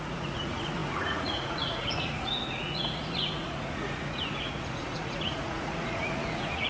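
Several birds chirping and singing, many short calls scattered throughout, over a faint steady low hum.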